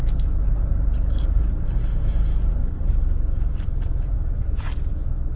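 Someone chewing a mouthful of gozleme, with faint crackly mouth sounds, over a steady low rumble inside a car's cabin.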